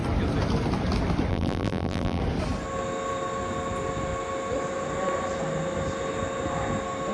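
Running noise of a moving train, an even rumble that changes abruptly a little under three seconds in to a quieter, steadier sound with several steady high hums.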